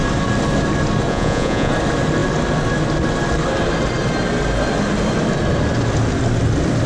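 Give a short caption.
Steady background noise of a busy indoor swimming pool hall.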